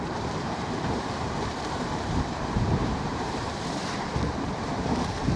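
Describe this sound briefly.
Geyser erupting.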